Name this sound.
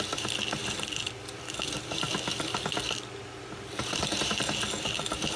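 dough machine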